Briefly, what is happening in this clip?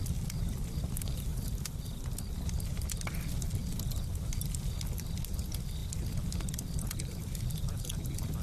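Wood fire crackling: irregular sharp pops and snaps over a steady low rumble.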